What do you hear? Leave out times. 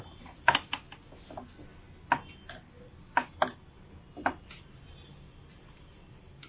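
Light irregular clicks and taps, about a dozen at uneven intervals, from fingers handling and touching a desktop motherboard, over a faint steady low hum.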